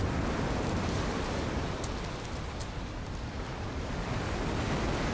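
Steady noise of Black Sea waves breaking and washing over a pebble beach.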